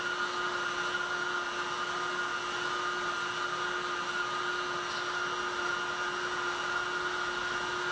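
Handheld heat gun running steadily, its fan giving a constant rush of air with a steady motor whine, as it heats black plastic honeycomb intake mesh until the plastic softens and turns glossy.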